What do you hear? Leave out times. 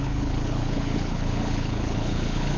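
A Honda four-wheeler's single-cylinder engine running steadily as the ATV rides along a dirt trail.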